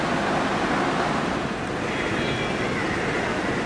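Steady, wind-like rushing noise on the camera's microphone, with faint thin high tones from about halfway through.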